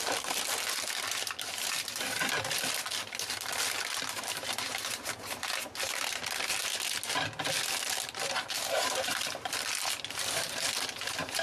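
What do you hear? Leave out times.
Baking paper crinkling and rustling as hands crumple it and press it into a round metal cake tin.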